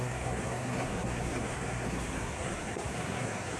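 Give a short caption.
Heavy rain falling steadily on a street and wet pavement.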